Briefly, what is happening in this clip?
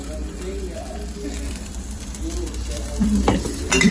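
Food sizzling quietly on an electric griddle as a chicken and pepper quesadilla cooks.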